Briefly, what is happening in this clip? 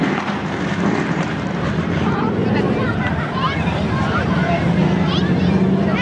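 A car engine running slowly at parade pace as it rolls past, under the chatter and calls of a crowd of spectators.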